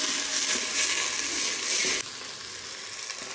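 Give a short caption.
Freshly added chopped onion, tomato, chilli, ginger and garlic sizzling loudly in hot oil in a pan, with the scrapes of a spoon stirring them.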